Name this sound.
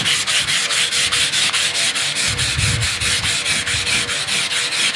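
sandpaper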